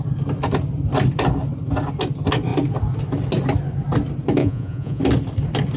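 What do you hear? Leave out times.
Irregular sharp metallic clicks and knocks of a wrench working a stiff, rust-seized 12 mm bolt on a clutch master cylinder mounting, over a steady low hum.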